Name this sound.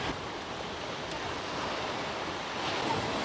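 ocean waves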